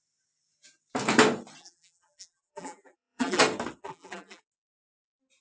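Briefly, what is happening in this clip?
Metal spatula clattering against a metal kadai and a steel plate in a series of sharp knocks as fried potato pieces are lifted out of the oil.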